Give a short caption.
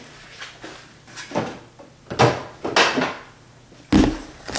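Kitchen handling sounds: rustling and small knocks as groceries and containers are moved.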